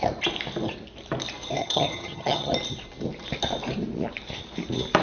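A metal spoon clinking against a ceramic cereal bowl, mixed with dog-like snuffling and eating noises, as a run of short irregular sounds.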